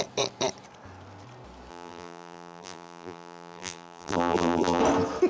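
A few short bursts of laughter, then light clicks and a loud rattling clatter about four seconds in, from a Gen 5 Glock 19 being handled as its magazine release is pressed. The GoSafe Mag magazine, locked to safe, stays seated and does not drop.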